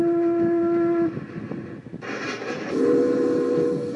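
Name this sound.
toy train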